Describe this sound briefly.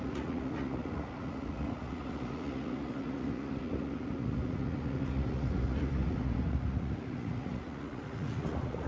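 Engine of tree-work heavy equipment running steadily with a constant hum and low rumble, with wind buffeting the microphone.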